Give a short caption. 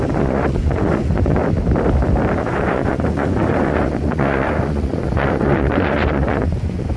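Wind buffeting the microphone in gusts, with waves washing around the pier below.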